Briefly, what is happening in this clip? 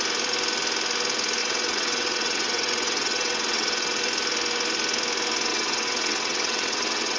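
Home-movie film projector running steadily, its motor and film mechanism giving an even, unchanging mechanical hum.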